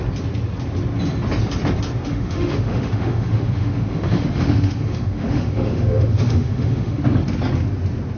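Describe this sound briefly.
A 15-inch gauge miniature railway train running, heard from aboard a carriage: a steady low rumble with scattered clicks and clacks from the wheels on the track.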